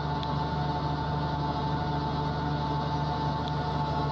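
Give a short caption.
Landini 19500 tractor engine running steadily, with the machinery of an Omas California mixer wagon as it is loaded with feed, giving a constant hum and whine.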